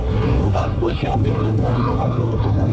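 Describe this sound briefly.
Men talking over background crowd chatter, with a steady low rumble underneath.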